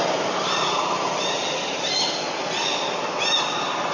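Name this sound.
bird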